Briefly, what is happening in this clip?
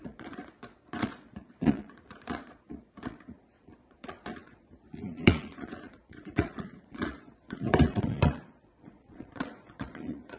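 Plastic GAN Megaminx puzzle being turned one-handed.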